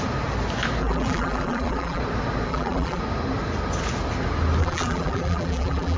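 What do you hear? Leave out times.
Paper being folded and creased by hand: a rustling that swells a few times, with a few sharp clicks, over a low steady hum.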